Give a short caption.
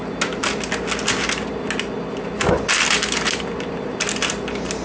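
Metal spoon scraping and clicking against a plastic mixing bowl while scooping thick, sticky oatmeal cookie mixture and dropping it onto wax paper. It comes in irregular bursts of scrapes and clicks.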